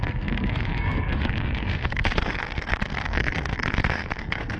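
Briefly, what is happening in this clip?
Wind rushing over a GoPro's microphone on a bicycle racing along a rain-soaked road, mixed with the hiss of rain and tyre spray and scattered clicks.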